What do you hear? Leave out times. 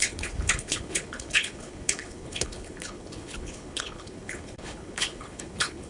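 Close-miked wet mouth sounds of someone chewing and sucking on a Haribo gummy bear.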